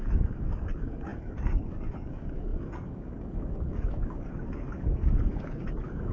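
Wind buffeting the camera microphone as a loud, uneven low rumble over the sea, with faint scattered clicks from handling the fishing rod and line.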